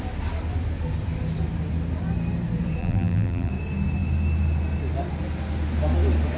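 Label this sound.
vehicle engine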